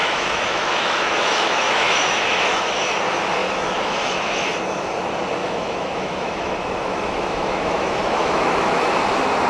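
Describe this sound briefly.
Boeing 737-700's CFM56 jet engines running at taxi power as the airliner taxis close by.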